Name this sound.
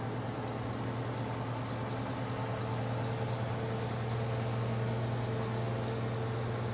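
truck engine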